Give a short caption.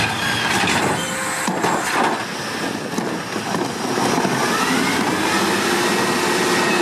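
Rear-loader garbage truck: knocks and bangs as a cart is tipped into the hopper.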